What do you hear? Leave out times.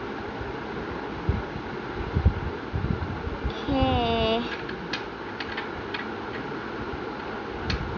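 Steady room hum with a few light clicks and taps as small glass nail polish bottles and their brushes are handled on a glass tabletop.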